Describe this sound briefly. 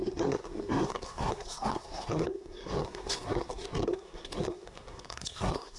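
Ice cubes being bitten and crunched between the teeth.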